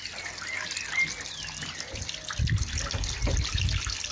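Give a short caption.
Small garden pond water feature: water trickling and splashing down a stone channel into the pond.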